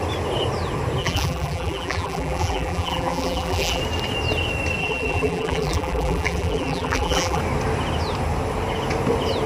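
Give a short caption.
Steady outdoor background hiss and hum, with a few short high chirps and scattered faint clicks and taps.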